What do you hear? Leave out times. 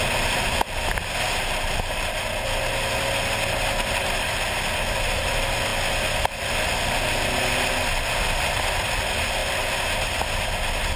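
Classic car driving on the road, heard from a camera mounted on its body.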